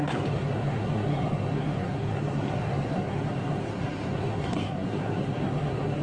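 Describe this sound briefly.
1998 Chevy Tracker's 1.6-litre four-cylinder engine idling steadily.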